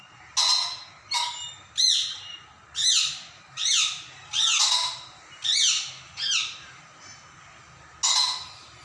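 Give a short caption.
Ring-necked pheasant calling: a run of short, harsh squawks, each falling in pitch, some coming in quick pairs.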